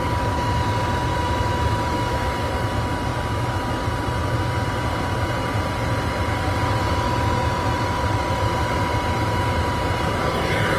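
Pressure-fed oil burner firing a tilting-hearth melting furnace at full power: a steady, loud jet-engine-like roar of flame and blower, with a steady high whine running through it.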